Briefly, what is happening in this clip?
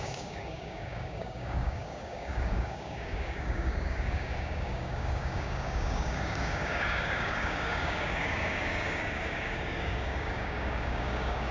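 Freeway traffic passing steadily.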